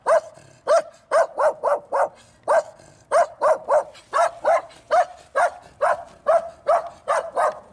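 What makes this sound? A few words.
dog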